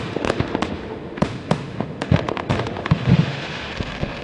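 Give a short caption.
Fireworks display: aerial shells bursting in rapid, irregular succession, many sharp bangs.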